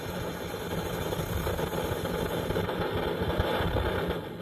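Coleman Exponent Denali liquid-fuel backpacking stove burning with a steady rushing roar and a low flutter, just after its fuel valve is opened on a primed burner. It dips briefly near the end.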